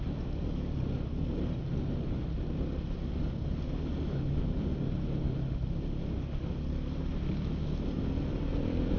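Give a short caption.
Suzuki RM-Z 450 single-cylinder four-stroke dirt bike engine, heard from on board while riding a rough trail, rising and falling with the throttle.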